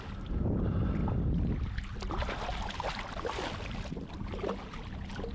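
Hooked striped bass splashing and thrashing at the surface beside a kayak, with water sloshing against the hull. A gust of wind rumbles on the microphone about half a second in.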